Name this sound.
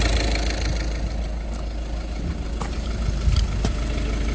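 diesel engine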